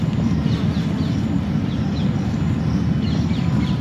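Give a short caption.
Outdoor roadside ambience: a steady low rumble.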